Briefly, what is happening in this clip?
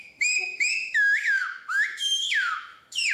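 A man whistling with a finger in his mouth and a hand cupped around it, in the manner of Silbo Gomero, La Gomera's whistled language. It comes as a string of short, loud whistled notes that swoop up and down in pitch, with brief breaks between them.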